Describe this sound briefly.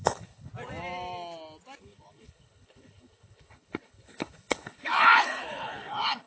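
Cricket players shouting on the field.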